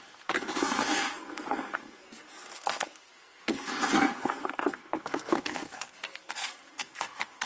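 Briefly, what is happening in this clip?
Hand scoop scraping and spreading loose soil mixed with rice husks across a plastic plug seedling tray, pressing it into the cells. The result is a continuous, irregular gritty scratching and crackling.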